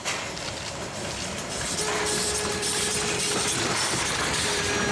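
TKh 05353 steam tank locomotive and its train of vintage coaches passing close by. The running noise of the engine and rolling stock grows louder and then holds steady, with a thin steady tone sounding twice: from about two seconds in, and again near the end.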